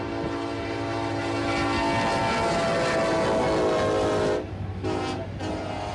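BNSF diesel locomotive's air horn sounding a long chord as the locomotive passes close by. The pitch drops as it goes past, and the horn cuts off about three-quarters of the way in. The rumble and clatter of the train's wheels on the rails runs beneath it and carries on after.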